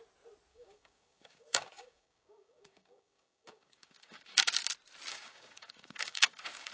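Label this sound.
handling noise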